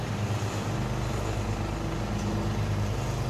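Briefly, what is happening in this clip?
A Craftsman 12.5 hp riding mower and a 60-inch Swisher pull-behind mower with its own 13.5 hp engine, both running steadily under load while cutting long grass.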